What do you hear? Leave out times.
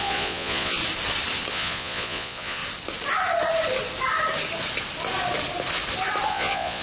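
Chopped onions and ginger-garlic paste sizzling in hot oil in a clay pot, stirred with a metal ladle that scrapes and taps against the pot wall again and again.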